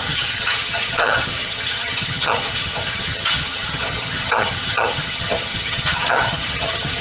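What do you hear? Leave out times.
Kitchen knife chopping red bell pepper on a wooden cutting board.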